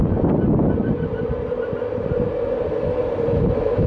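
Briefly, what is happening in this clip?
LNER InterCity 225 train of Mk4 coaches running slowly past along the platform: a steady whine held throughout over a rumble of wheels on rail, with irregular knocks as the wheels pass over rail joints.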